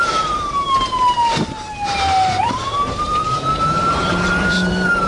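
Emergency vehicle siren in a slow wail. The pitch falls steadily for about two and a half seconds, then climbs back up, with a vehicle engine rising in pitch underneath in the second half.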